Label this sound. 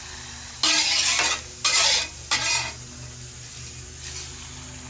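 spatula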